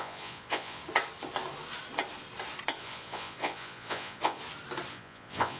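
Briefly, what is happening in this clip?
Steel ladle stirring dry horse gram seeds around a stainless steel kadai as they dry-roast: the seeds rattle and hiss across the metal, with many quick scraping clicks of the ladle.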